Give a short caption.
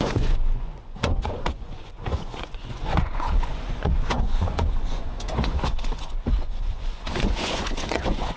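Rustling of fabric gear bags and bedding, with knocks and thumps as gear is shifted around in the Jeep's cargo area.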